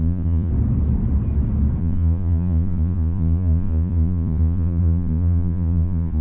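Steady low rumble of a passenger train running along the line, heard from inside the carriage, with no change in pace.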